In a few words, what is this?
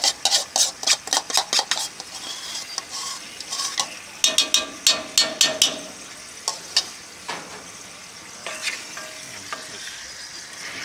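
spoon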